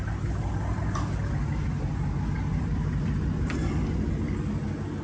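Car engine idling through a catless exhaust, a steady, deep, pulsing rumble, with a sharp click about three and a half seconds in.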